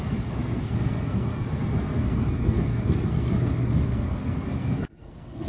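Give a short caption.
Volvo 9600 sleeper bus running at highway speed, heard from inside the cabin: a steady low engine drone with road noise.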